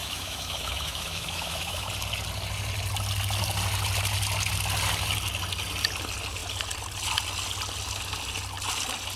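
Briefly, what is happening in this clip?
Spring water pouring steadily from the mouth of a white plastic pipe and splashing onto rocks and gravel below.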